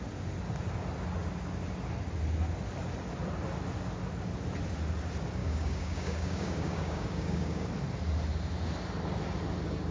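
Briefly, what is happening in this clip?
Wind blowing on the microphone over rushing sea water, with a boat's engine running steadily underneath.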